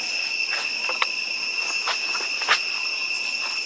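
Steady high-pitched insect chorus, a continuous drone held at two pitches. A couple of faint sharp taps break through it, the louder one about two-thirds of the way in.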